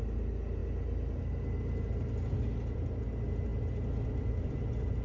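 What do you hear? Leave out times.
Alexander Dennis Enviro 400 double-decker bus on a Trident chassis, its diesel engine and drivetrain running while under way, heard inside the bus.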